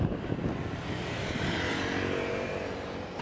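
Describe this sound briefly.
A vehicle siren yelping.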